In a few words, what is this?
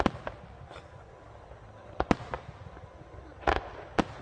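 fireworks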